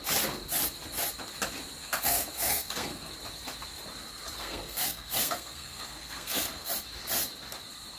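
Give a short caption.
Aerosol spray can of hammered paint-and-primer hissing in many short squirts onto bare sheet metal, in clusters with brief pauses.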